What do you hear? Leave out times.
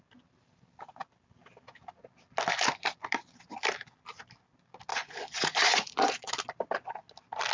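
Foil-wrapped trading card pack and its cardboard box being torn open by hand.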